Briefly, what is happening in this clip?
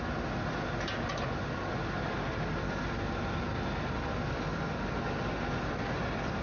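Roll-In Saw Co. Journeyman vertical contour band saw switched on and running with no load.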